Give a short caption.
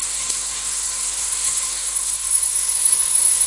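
Outdoor night ambience through a wildlife livecam microphone: a steady hiss with a faint constant hum.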